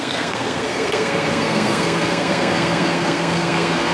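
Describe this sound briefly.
Small birds chirping in quick repeated short notes over outdoor background noise.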